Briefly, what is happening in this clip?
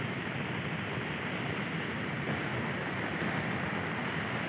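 Muddy floodwater of a swollen river rushing steadily as it pours over and around the broken concrete remains of a bridge.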